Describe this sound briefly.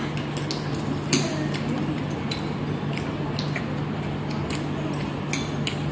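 Metal chopsticks and a fork clicking lightly against each other and a porcelain plate while picking up food: many small, irregular ticks, over a steady low hum.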